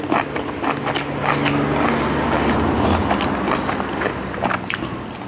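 Close-miked mouth chewing of grilled intestine salad: irregular wet clicks and smacks of chewy meat being chewed.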